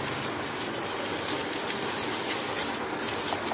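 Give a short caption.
Fabric pouch being handled and turned right side out: soft cloth rustling with a few faint light clicks.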